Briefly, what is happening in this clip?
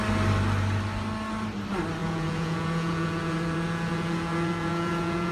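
A Mk1 Ford Focus engine heard from inside the cabin, driven hard on track.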